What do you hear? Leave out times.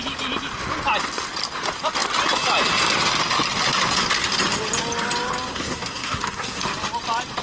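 A four-in-hand team of horses pulling a marathon carriage through an obstacle: hooves and carriage wheels on soft ground, with repeated shouted calls that rise and fall in pitch, loudest in several waves as the team passes.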